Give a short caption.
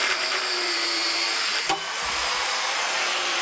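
A Ryobi angle grinder with a thin cut-off disc cutting through a steel flat bar, throwing sparks.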